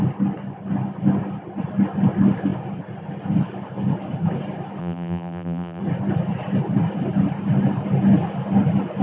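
Continuous rumbling background noise that rises and falls irregularly in loudness, with no speech.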